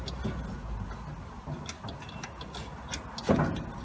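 Handling noise of electrical wires and spade connectors being fitted to a washing machine motor's terminal tabs: scattered small clicks and rustles over a low steady rumble, with one louder bump about three and a half seconds in.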